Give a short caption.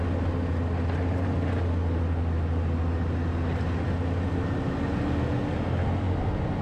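Snowmobile engine running steadily while the machine travels over snow, with a strong low hum.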